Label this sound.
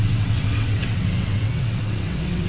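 ATV engine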